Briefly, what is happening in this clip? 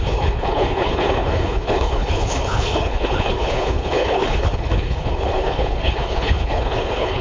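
Loco-hauled passenger train running along a branch line, heard from an open coach window: a steady rumble of wheels on rail with continual clickety-clack from the track. The train is hauled by a ČKD class 749/751 diesel locomotive.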